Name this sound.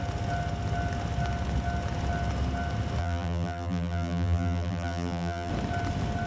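diesel train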